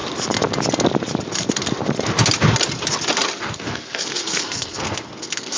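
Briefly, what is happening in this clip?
Mountain bike descending a dirt singletrack at speed: tyres crunching over dirt and leaves, the bike rattling over bumps with many sharp knocks at uneven spacing, over a steady low hum.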